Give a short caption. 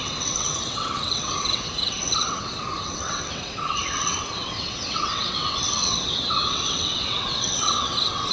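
Forest ambience.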